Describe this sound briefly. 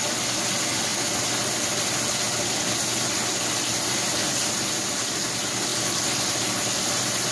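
Water spraying from the fill inlet into the tub of a GE belt-drive top-load washing machine during the fill stage of the wash cycle: a steady splashing rush.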